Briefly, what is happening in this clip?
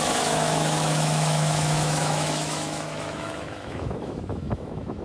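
Ford diesel tractor running hard under heavy load while pulling a loaded cart uphill, with a steady engine note. It grows louder as the tractor approaches, is loudest as it passes close by, and fades as it pulls away.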